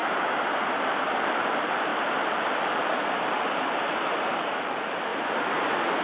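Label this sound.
whitewater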